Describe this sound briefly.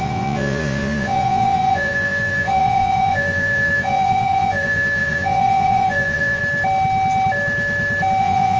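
Railway level-crossing warning alarm sounding a repeating two-tone signal, a lower and a higher tone alternating steadily, which warns that a train is coming while the barriers are down.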